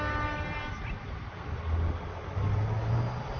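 Truck air horn sounding one steady blast of about a second and a half, followed by a heavy truck engine rumbling and pulling, its pitch rising a little about two and a half seconds in.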